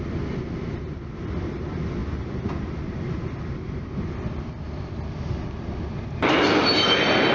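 Steady low rumble of a passenger train running, heard from inside the carriage. About six and a half seconds in it gives way abruptly to the louder, brighter din of a busy railway station concourse, with several thin, steady high squealing tones.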